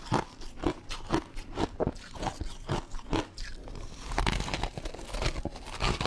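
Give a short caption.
Shaved ice being bitten and chewed close to a clip-on microphone: many crisp crunches in quick succession, continuing without a break.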